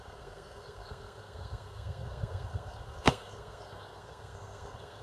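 A single sharp shot from a Silverback SRS spring-powered bolt-action airsoft sniper rifle about two and a half seconds in, over the low rumble of wind on the microphone.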